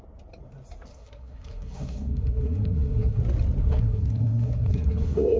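Low rumble of a car's engine and road noise heard inside the cabin while driving, growing louder about one and a half seconds in and then holding steady.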